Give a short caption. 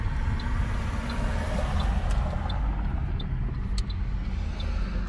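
Road and engine noise inside a moving car's cabin: a steady low rumble with tyre hiss.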